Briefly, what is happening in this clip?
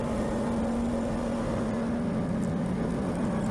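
Side-by-side utility vehicle's engine running steadily as it drives along a dirt track, over a steady rushing noise.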